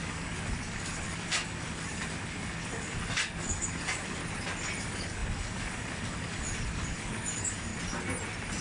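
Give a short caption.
Potato harvester running: a steady machine drone and hum from its engine and conveyors, with scattered knocks and rattles of potatoes tumbling over the picking table.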